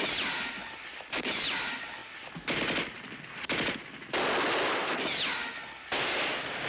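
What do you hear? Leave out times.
Automatic gunfire: machine-gun and rifle fire in long bursts.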